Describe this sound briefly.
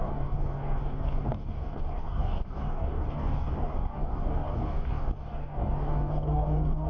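Exhaust note of a 2013 Dodge Challenger SRT8's 392 (6.4-litre) Hemi V8 through a Mopar-branded Corsa Sport exhaust, heard from beside the rear of the moving car.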